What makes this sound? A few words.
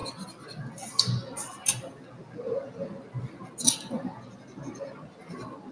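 marker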